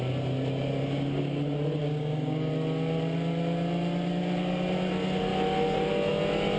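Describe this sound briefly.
Porsche 924 race car's four-cylinder engine heard from inside the cabin under hard acceleration.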